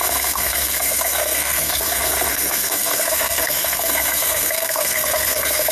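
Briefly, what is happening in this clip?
A kitchen faucet runs a steady stream of water into the plastic base of a microwave egg boiler, filling it up to its water line.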